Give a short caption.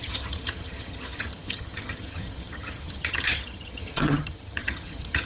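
Metal CO2 capsules clinking and tapping against an Umarex MP 40 BB-gun magazine as they are slid into its gas chamber, with irregular clicks and knocks of the magazine being handled.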